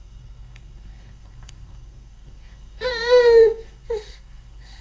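A baby vocalizing: one loud, drawn-out call a little past halfway, then a short second sound about half a second later.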